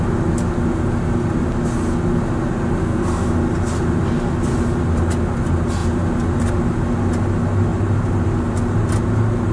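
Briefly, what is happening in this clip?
Refrigeration equipment running with a steady mechanical drone and hum, with a few light clicks and taps of hand tools working in the unit's electrical box.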